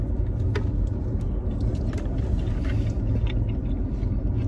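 A person biting into and chewing a soft-tortilla chicken-strip taco, with faint small mouth clicks, over a steady low hum inside a car cabin.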